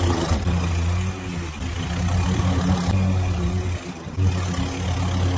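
Gas walk-behind lawn mower running under load while cutting overgrown grass, a steady hum whose pitch drops near the end.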